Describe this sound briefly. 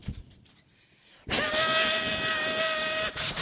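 A man's vocal imitation, by mouth alone, of a train crossing another train. It opens with a rhythmic chugging.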